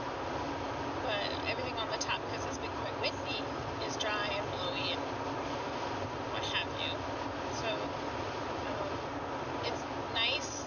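Steady road and engine noise inside a moving car's cabin at highway speed, with a voice talking at times over it, around one and a half and four and a half seconds in and again near the end.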